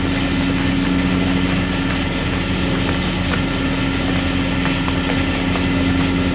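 Steady low mechanical hum, like a motor running, with faint, irregular scratching and clicks from a terrier digging into a rabbit burrow under a shed.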